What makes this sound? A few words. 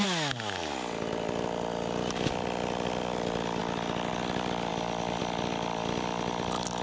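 chainsaw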